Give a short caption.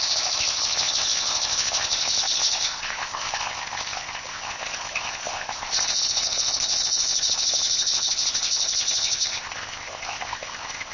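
Recorded cucak jenggot and cililin calls played for bird training.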